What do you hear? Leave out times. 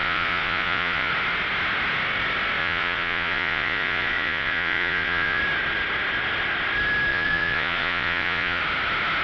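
Sportsman dirt-track race car engine running hard, recorded from inside the car. It is very loud and harsh, and its pitch climbs and drops several times as the revs build down the straights and fall away into the turns.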